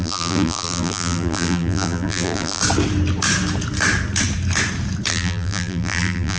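Close-up chewing of crisp fried pani puri shells: irregular sharp crunches, about two a second.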